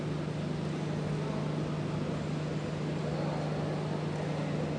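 A steady low hum over an even background hiss, with no distinct events.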